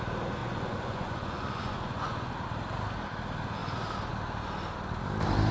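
BMW R1250RT's boxer-twin engine idling with a steady low pulsing rumble. Near the end a louder engine sound cuts in abruptly.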